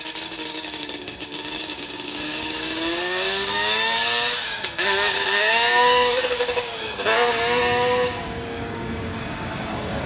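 A high-revving vehicle engine accelerating hard, its pitch climbing and dropping sharply twice as it shifts up, about four and a half and seven seconds in. It grows louder toward the middle, then fades as it moves away.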